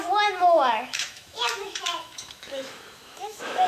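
A high-pitched voice talking in the first second, then a few sharp claps.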